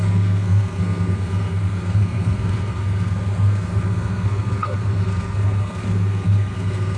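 A steady low hum, with the faint sizzle of sauce and vegetables cooking in the pan underneath and one brief click about four and a half seconds in.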